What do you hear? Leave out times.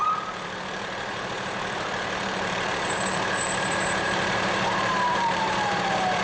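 Steady engine and cab noise of a fire truck rolling slowly, heard from inside the cab.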